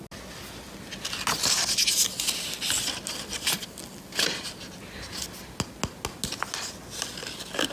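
Clear plastic cup being picked up and handled in the hands: scraping and rustling of the thin plastic, then a quick run of sharp clicks and taps about five and a half seconds in.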